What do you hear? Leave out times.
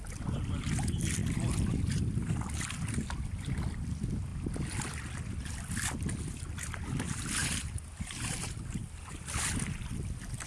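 Wind buffeting the microphone in a steady low rumble.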